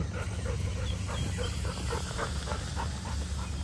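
Golden retriever panting quickly, about five short breaths a second, fading out near the end.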